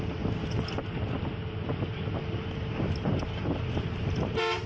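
Wind buffeting the microphone outdoors: a steady low rumble with uneven gusts. About four and a half seconds in, a brief high pitched call with a clear tone cuts through once.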